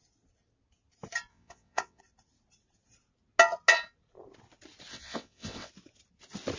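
A small metal pot clinking as it is handled and set down: light clicks, then two louder ringing clinks about halfway through. This is followed by a rustling of clothes and fabric being rummaged through.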